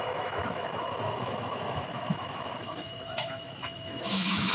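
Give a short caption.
CNC machining center running its 8-inch, 13-insert shell mill at 250 RPM as it feeds toward the engine block deck.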